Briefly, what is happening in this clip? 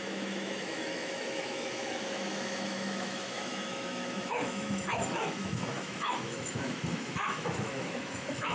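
A pug barking in short, sharp barks at a running Roomba robot vacuum, whose steady motor hum carries on underneath. The barks come in four spells.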